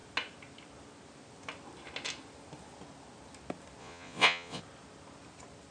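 Scattered sharp plastic clicks and taps as LiPo battery main charge-lead connectors are pushed together and handled. There are about six clicks, the loudest about four seconds in.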